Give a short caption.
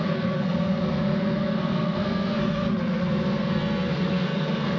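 DJI FPV drone's motors and propellers whining steadily in flight over a heavy rush of air, the pitch wavering slightly as the throttle changes.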